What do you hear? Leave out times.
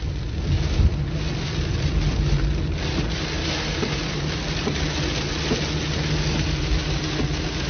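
Car engine and tyre noise heard from inside the cabin while driving, a steady low drone.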